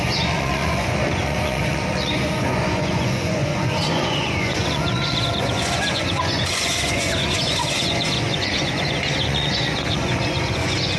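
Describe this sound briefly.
Mother hen clucking softly to her chicks, faint.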